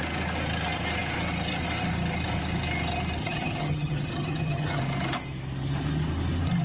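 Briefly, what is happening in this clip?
Borewell drilling machine running steadily, a heavy engine drone with mechanical clatter.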